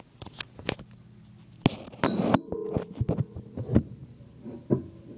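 Handling noise of a phone being moved and set down, picked up right on its microphone: a string of knocks and clunks, with a loud rustling burst about one and a half seconds in that cuts off suddenly.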